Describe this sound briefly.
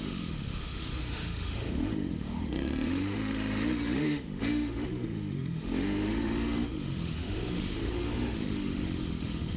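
Four-stroke Kawasaki KX450F motocross bike engine heard from the rider's helmet camera, its pitch climbing and dropping again and again as the throttle is opened and rolled off around the track. Wind rushes over the microphone, and the sound cuts out briefly a few times.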